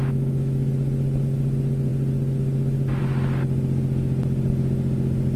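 Cessna 206's piston engine and propeller droning steadily at approach power, a constant low hum with overtones. A brief hiss comes about three seconds in.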